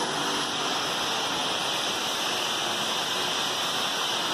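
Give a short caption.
Turbine-powered ("jet") pulling tractor running under load as it pulls the sled: a loud, steady rushing noise with no distinct engine beat.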